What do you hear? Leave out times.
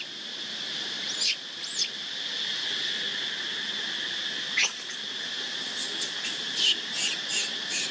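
Steady drone of insects, with a few short, high-pitched squeaks that fall in pitch.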